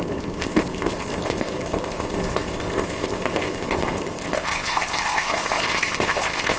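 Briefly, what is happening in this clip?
A fire of dry twigs and grass crackling and popping as a plucked chicken is singed over the flames.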